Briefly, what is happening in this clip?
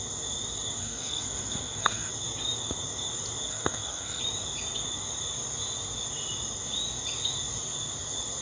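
Steady high-pitched insect chorus.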